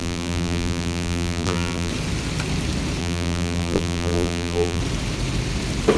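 Steady rushing noise, heaviest in the low end, with a few faint distant voices near the end.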